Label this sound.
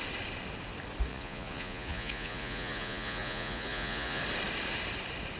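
waves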